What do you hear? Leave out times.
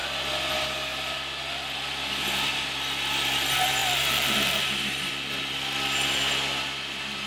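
Radio-controlled scale Liebherr L 576 wheel loader at work: the whirr of its small electric drive and hydraulic pump, swelling and easing several times as it drives and lifts a loaded bucket.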